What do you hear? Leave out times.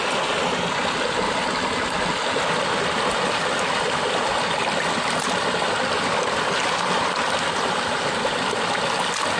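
Shallow creek water running and trickling steadily, with a few light clicks scattered through it.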